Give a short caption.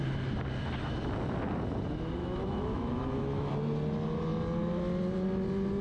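Kawasaki Ninja ZX-10R's inline-four engine pulling away and accelerating, its pitch climbing in steps through the gears.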